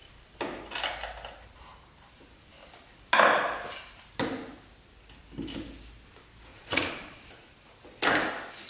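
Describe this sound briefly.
Knocks, clunks and rattles of a Polaris Sportsman 500 ATV's plastic body panels and parts being worked loose and handled.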